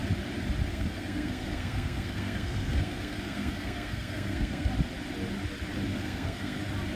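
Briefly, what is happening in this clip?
A steady low mechanical hum, like a motor or engine running, holds at an even level throughout.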